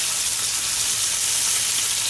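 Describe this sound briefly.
Flour-dredged bass nuggets sizzling steadily in hot frying oil in a pan.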